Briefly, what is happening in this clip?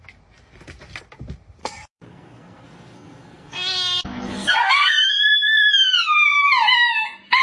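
A cat yowls.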